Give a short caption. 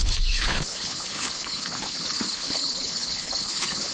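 Outdoor field ambience: insects shrilling steadily, with scattered knocks and scrapes of a long knife chopping and cutting taro plants.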